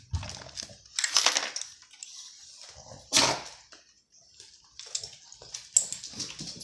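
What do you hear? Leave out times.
A pug making short, irregular noises, mixed with repeated knocks and scuffling on a tile floor.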